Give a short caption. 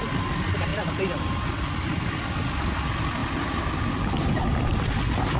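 Steady low road and wind noise of a moving vehicle, with wind buffeting the microphone.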